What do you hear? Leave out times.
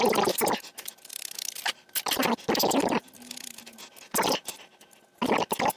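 A screwdriver working screws out of a printer's carriage assembly, a metal bracket with plastic parts and a small motor, as it is handled: several short bursts of scraping and rattling.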